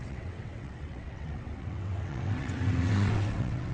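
A motor vehicle's engine passing close by on the street, swelling from about halfway through, loudest near the end, then dropping away, over a steady low traffic rumble.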